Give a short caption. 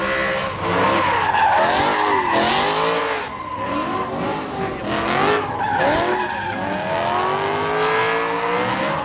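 A BMW drifting on a skid pad: its engine revs rise and fall over and over while the tyres squeal continuously, with sharp cracks here and there.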